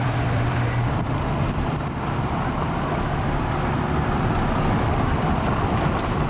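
A vehicle's engine and road noise heard from inside while driving: a steady rush with a low engine hum whose pitch changes about half a second in.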